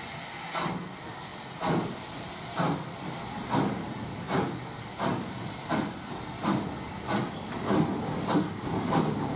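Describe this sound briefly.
Caledonian Railway 812 Class 0-6-0 steam locomotive No. 828 working a train away.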